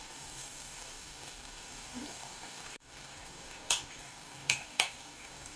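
Mathri deep-frying in hot oil in a kadhai: a steady sizzle and bubbling. Near the end come three sharp clicks as the slotted spoon knocks against the pan.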